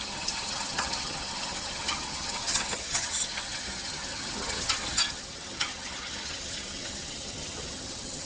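Grated-potato basket deep-frying in hot oil in a kadai: a steady sizzle, with a few short clinks of a metal spoon against the pan as the basket is turned and lifted out.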